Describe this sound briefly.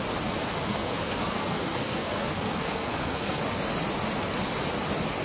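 Steady, even rushing of a mountain waterfall falling through a rocky gorge.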